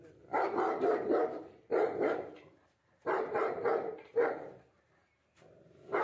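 Dog barking in five loud bursts, each a run of quick barks, the last near the end.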